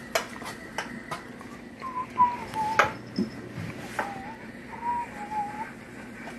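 Whistling: two short whistled phrases, each wavering and dipping in pitch, with a few sharp clicks and taps between them, the loudest click about two and a half seconds in.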